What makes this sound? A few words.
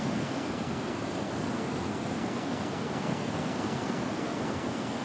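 river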